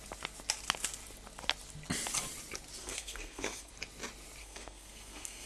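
Biting and chewing crunchy pide kebab bread: a steady run of short, sharp crunches and mouth clicks.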